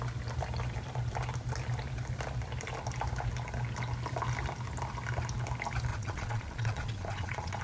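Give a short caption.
Single-serve pod coffee brewer dispensing a thin stream of coffee into a stainless steel mug, the liquid trickling and splashing into the filling cup over a steady low hum.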